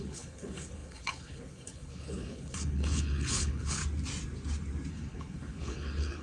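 Pastry brush dabbing and stroking egg wash onto raw dough on a metal baking tray: soft repeated brushing strokes, busier from about halfway in, over a steady low hum.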